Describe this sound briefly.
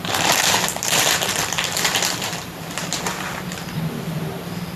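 Thin clear plastic bag crinkling as hands open it and rummage inside for the roti sai mai crepes.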